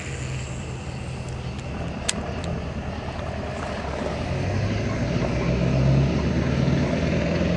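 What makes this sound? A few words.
boat motor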